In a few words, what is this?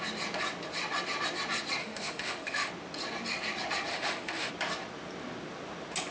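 frying pan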